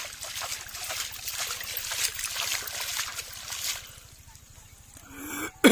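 Pond water splashed repeatedly by hand, a rapid run of small splashes and drips that stops about three and a half seconds in. Near the end comes a brief loud cry that falls steeply in pitch, the loudest sound.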